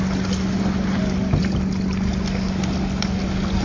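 A steady low hum over a rumble of wind and water noise, with a couple of faint clicks.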